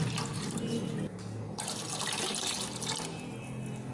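Water poured from a jug into a steel pot of simmering kahwa, splashing in two spells: about a second and a half, a short break, then about another second and a half.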